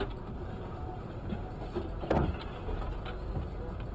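A single loud crash about two seconds in, with a short ringing tail, as a power-line post and broken traffic-light parts come down, over a steady low rumble.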